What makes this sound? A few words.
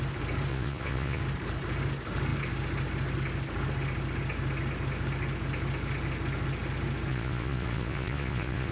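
car engine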